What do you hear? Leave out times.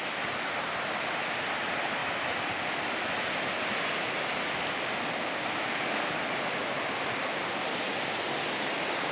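Mountain river rushing over rapids.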